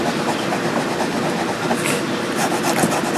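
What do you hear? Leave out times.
Noodler's Tripletail fountain pen nib scratching faintly across lined notepaper as it draws and doodles.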